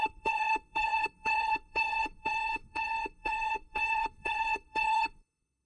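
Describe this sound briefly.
Small analog alarm clock beeping.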